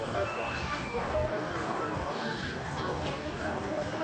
street ambience with a girl calling and inviting costumers
Shibuya, Tokyo, Japan, November 2013